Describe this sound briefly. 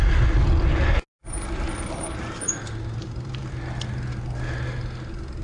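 Wind buffeting the action camera's microphone while cycling.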